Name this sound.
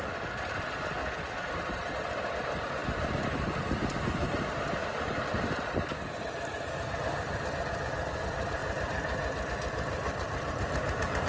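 engine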